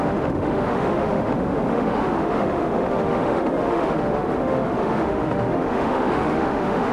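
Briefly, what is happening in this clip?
Loud, steady wind rushing over the microphone of an eyeglass camera on a moving bicycle, drowning out other sound.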